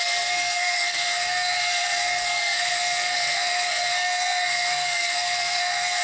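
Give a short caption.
The Micro-Sep fuel-test instrument's motorized syringe drive running with a steady whine and hiss as it pushes the fuel sample through the water-removing Alumacell.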